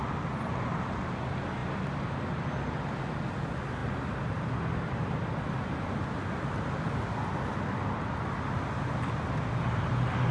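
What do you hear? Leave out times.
Road traffic noise from nearby streets and a freeway.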